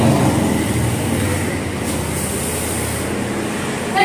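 Steady background noise: a low hum under an even hiss, unchanging throughout.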